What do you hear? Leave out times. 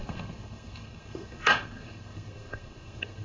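Handling noise from hand-loading ammunition: brass cartridge cases and reloading-press parts being set down and worked on a bench. A few sharp knocks.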